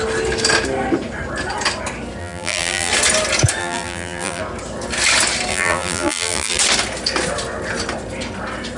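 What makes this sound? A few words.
ice dispenser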